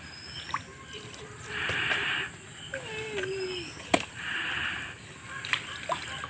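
A gill net being hauled hand over hand out of the water into a small boat: a short splash of water each time an armful comes up, about every two and a half seconds, with a few sharp knocks in between.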